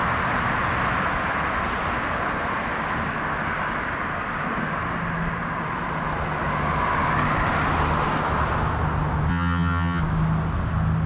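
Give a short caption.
Street traffic: vehicles passing, with tyre noise and low engine hum.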